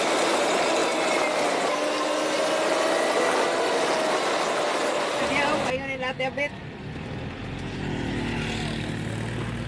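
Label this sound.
vehicle interior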